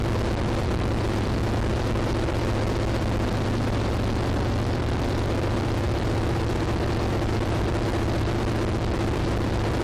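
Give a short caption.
Steady, loud drone of a jump aircraft's engine heard from inside the cabin in flight: a constant low hum over an even rushing noise.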